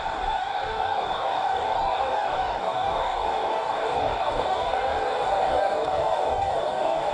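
ESU sound decoder in a Liliput H0 model of the DB class 704 railcar playing a steady engine running sound through its small loudspeaker as the model rolls slowly along the track.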